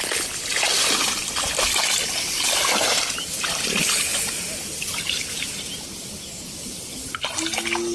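Water trickling, dripping and sloshing as a wet cast net is gathered up by hand while wading in shallow floodwater, busiest in the first half. A brief low steady tone sounds near the end.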